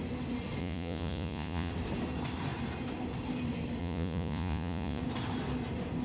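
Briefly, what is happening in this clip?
Diesel locomotive horn sounding at close range.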